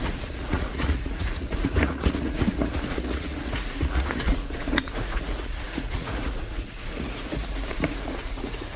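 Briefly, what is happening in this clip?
Mountain bike descending a technical trail over rocks, roots and fallen leaves: the tyres roll and crunch over the ground, with frequent knocks and rattles from the bike over bumps.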